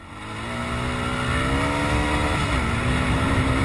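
ATV engine running at high throttle, its pitch climbing slowly with a brief dip near three seconds in, over heavy rumble and rushing noise. The sound starts abruptly.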